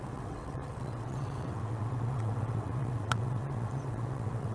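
Low, steady hum of distant road traffic, with a single faint click about three seconds in.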